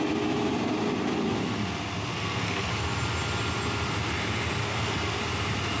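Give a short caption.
Large emergency vehicles' engines idling, a steady low rumble.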